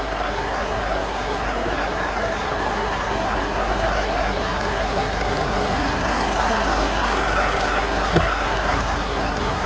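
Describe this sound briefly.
Mercedes Actros 2545 tractor unit's six-cylinder diesel engine idling steadily.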